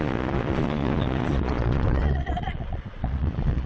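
Wind rushing over the microphone of a camera mounted on a Slingshot ride capsule as it swings through the air. The rush eases about two seconds in, and a rider's short voiced cry comes through.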